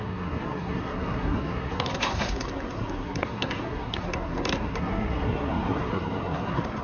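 Small clicks and rattles of fishing pliers and a lure being handled while a fish is unhooked over a plastic cooler, with a brief rustling clatter about two seconds in, over a steady rumble of wind on the microphone.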